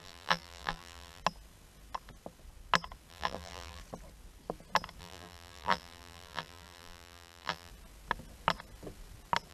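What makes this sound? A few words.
kayak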